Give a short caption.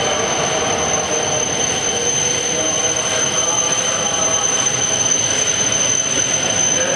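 E5 series Shinkansen train pulling slowly into a station platform: a steady rumble of the moving train over a continuous high-pitched whine.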